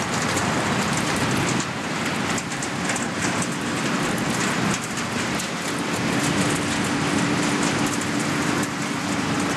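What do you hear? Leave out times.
Refrigerator recycling plant machinery running: a steady, dense crackle of many small clicks and rattles, with a faint low hum that comes and goes.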